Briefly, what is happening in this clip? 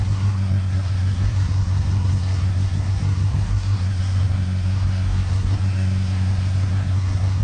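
A UTV engine idling steadily with a fast, even pulse, over the hiss of rushing floodwater.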